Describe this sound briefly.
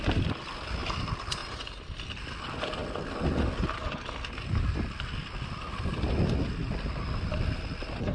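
Polygon Siskiu D5 full-suspension mountain bike descending a dirt trail: wind rushing over the action-camera microphone, with the tyres and bike rattling over the ground.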